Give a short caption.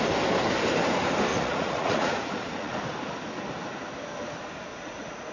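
Keio Line electric commuter train pulling away from the platform and gathering speed.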